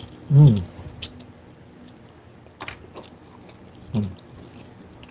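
Wet mouth sounds of someone eating bulalo soup: sharp lip-smacking and sucking clicks, with two short hummed 'mm's of enjoyment, about half a second in and again past the middle.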